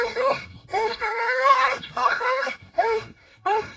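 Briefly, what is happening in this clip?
Dog yelping and whining in distress, a rapid run of about seven high-pitched cries.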